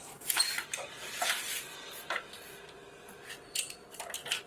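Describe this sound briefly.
Steel sheet being worked through a hand-cranked slip roll machine to form a muffler shell: irregular metallic clanks and rattles of the sheet against the rollers and frame.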